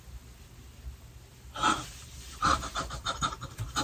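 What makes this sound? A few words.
breathing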